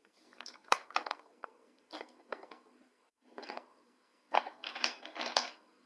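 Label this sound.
handling noise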